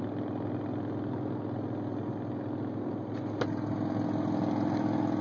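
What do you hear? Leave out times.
Big Dog chopper's V-twin engine running alongside at highway speed, heard from inside a car cab with road and wind noise.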